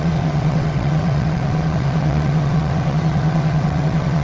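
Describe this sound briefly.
A vehicle engine running at a steady speed: a constant, unchanging low drone with road noise above it.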